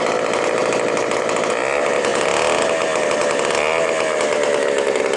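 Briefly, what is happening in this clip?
Vintage two-stroke go-kart engine, off a Jacobsen, running steadily.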